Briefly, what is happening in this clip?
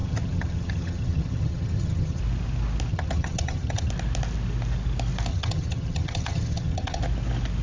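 Diamond painting drills (small resin beads) being put away.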